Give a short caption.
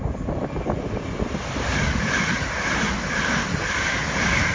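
GWR Class 387 electric multiple unit passing through the station at speed.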